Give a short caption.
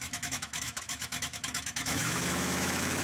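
Engine of a lifted, mud-tyred square-body GM pickup bogging in deep mud.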